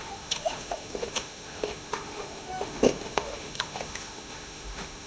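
Close-miked eating sounds of fufu and egusi soup eaten by hand: scattered wet mouth clicks and smacks from chewing, the loudest a little after three seconds in.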